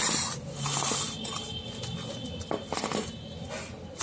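Plastic shrink-wrap rustling as stacked opalware dinner plates are handled and set down, with a few light clicks of the plates knocking together.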